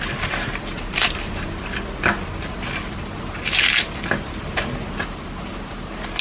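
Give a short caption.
Food being packed into a lunchbox by hand: scattered sharp clicks and snips of kitchen scissors cutting breaded fried pieces held in metal tongs, and a metal spoon tapping and scraping as cooked rice is spread into the box.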